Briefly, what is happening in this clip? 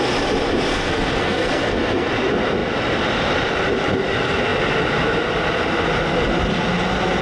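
An electric commuter train, which the uploader takes for an E231 series, pulls out and accelerates past.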